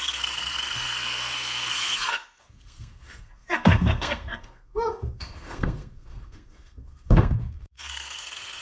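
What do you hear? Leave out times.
Makita cordless circular saw cutting through a foam seat-back cushion.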